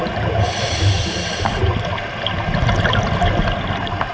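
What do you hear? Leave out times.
Scuba diver breathing through a regulator underwater.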